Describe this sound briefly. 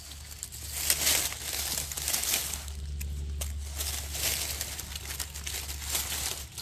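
Dry fallen leaves crunching and rustling in irregular bursts as someone moves through the leaf litter.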